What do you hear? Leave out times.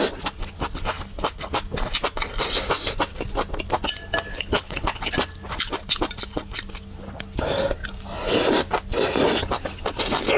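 Close-miked eating of noodles from a bowl of soup: constant wet chewing and mouth clicks.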